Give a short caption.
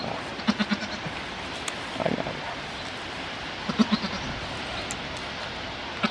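Goats bleating.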